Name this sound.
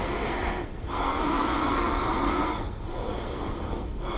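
breathing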